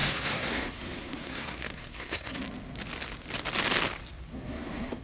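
Paper shop towel rustling and crinkling under hands handling small carburetor parts on the bench, in two brief bursts: one at the start and one about three seconds in.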